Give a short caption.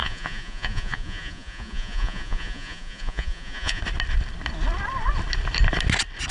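Close-up handling noise from a GoPro strapped to a Staffordshire bull terrier's back as the dog moves about: irregular knocks, clicks and scraping of the camera mount over a steady low rumble.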